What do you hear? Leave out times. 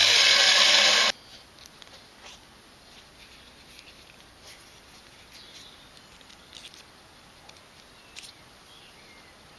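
Drill press running, its twist bit boring crosswise through a steel hex bolt clamped in a machine vise.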